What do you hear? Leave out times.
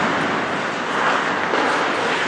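Ice hockey play in an indoor rink: skates scraping and carving on the ice under a steady rink din.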